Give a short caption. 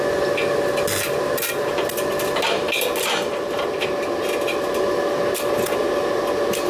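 Stick-welding arc crackling and sizzling as the electrode burns onto steel channel, with frequent sharp pops.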